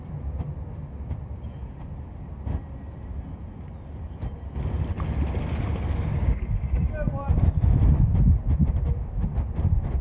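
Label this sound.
wind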